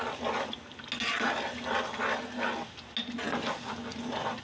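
Spatula stirring and scraping a thick cashew and poppy-seed gravy around a kadai, in repeated swishing strokes with one sharp tap about three seconds in. The steady stirring keeps the nut paste from catching on the bottom of the pan.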